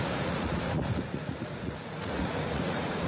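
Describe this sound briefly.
Rough sea surf rushing and breaking.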